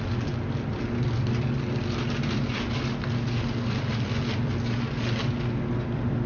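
A steady low hum fills the room, with a few brief crinkles and rustles from a small plastic parts bag and metal fittings being handled.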